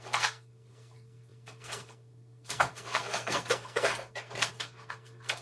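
Soft clicks, knocks and rustling of small objects being handled and moved about while rummaging for a knife: a few scattered ones at first, then a busier run from about two and a half seconds in.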